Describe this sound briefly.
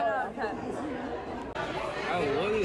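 Indistinct talking and chatter, with voices in conversation.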